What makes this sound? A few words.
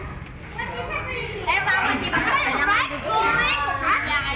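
children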